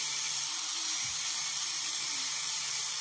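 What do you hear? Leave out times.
Handheld electric angle grinder with a yellow disc running steadily at high speed with a continuous whine, used to dress the worn faces of Nissan TD27 rocker arms so the valve clearance can be set right.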